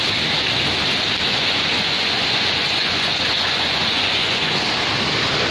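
Steady rain falling: an even, unbroken hiss of rain on the ground and surfaces.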